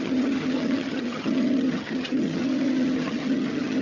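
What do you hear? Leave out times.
Beta 300 RR two-stroke enduro motorcycle engine running hard at fairly even revs.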